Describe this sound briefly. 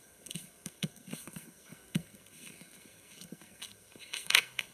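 Sheet of paper being folded and creased by hand on a glass tabletop: faint, intermittent rustles and crinkles with short clicks and soft knocks as fingers press and run along the folds.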